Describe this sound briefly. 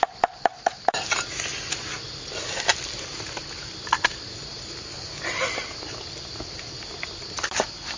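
A large kitchen knife chopping rapidly on a wooden board, mincing fish with chillies.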